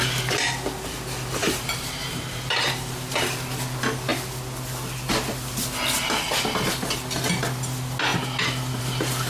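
Steel tyre irons clinking and knocking against a motorcycle wheel rim as a tyre bead is levered on, with about a dozen sharp metallic clicks and a couple of stretches of scraping, over a steady low hum.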